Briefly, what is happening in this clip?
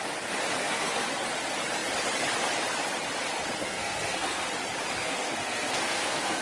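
Heavy rain falling in a strong wind: a steady hiss of downpour.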